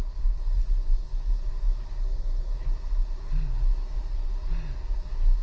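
Wind buffeting a GoPro's microphone on a moving bicycle, a steady low rumble, mixed with the hiss of tyres on wet pavement.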